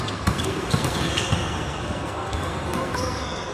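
Basketballs bouncing on a gym floor, a scatter of short thumps at uneven intervals.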